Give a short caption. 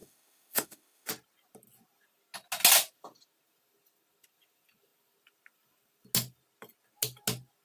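A cleaver chopping garlic cloves on a wooden cutting board: single sharp knocks at uneven intervals, some in quick pairs.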